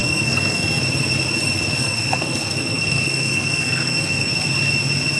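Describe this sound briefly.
Steady high-pitched insect drone throughout.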